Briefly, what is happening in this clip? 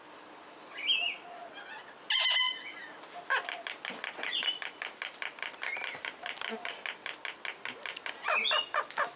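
Princess parrots calling.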